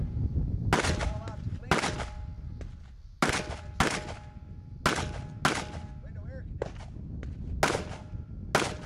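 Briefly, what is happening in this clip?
Pistol fire during a practical shooting stage: around twenty shots, mostly singly or in quick pairs.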